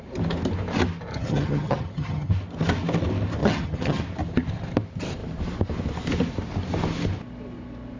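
Cardboard shipping box being opened by hand: tape and flaps pulled, cardboard scraping and crackling in many quick clicks and rubs, stopping abruptly near the end.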